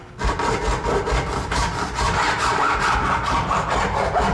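Hacksaw cutting a notch down through the rim of a plastic 5-gallon pail, in rapid, even back-and-forth strokes that start about half a second in.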